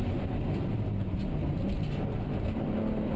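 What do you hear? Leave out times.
BMW E36 325i race car's straight-six engine heard from inside the cockpit at racing pace. It runs up in pitch through the gears, dropping back at each upshift, over a steady rumble of road and tyre noise.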